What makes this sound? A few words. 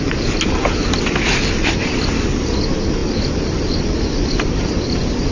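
insect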